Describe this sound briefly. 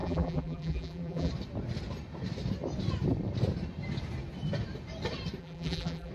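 Passenger train running, heard from an open coach door: a steady low rumble with many short knocks from the wheels over the track.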